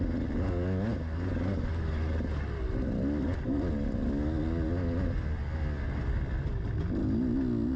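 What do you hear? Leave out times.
Off-road dirt bike engine revving up and down over and over.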